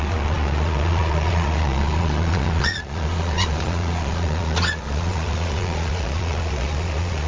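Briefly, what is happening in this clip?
Tractor engine running steadily to drive a grain auger while grain pours from a truck box into the auger's hopper.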